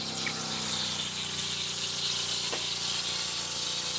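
Boat's electric freshwater pump running with a steady hum, while pressurised water hisses and sprays out of the leaking inline water filter housing.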